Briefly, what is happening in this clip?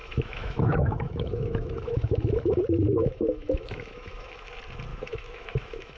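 Water gurgling and sloshing around a spearfisher's underwater camera while a speared fish is hauled in on the shooting line.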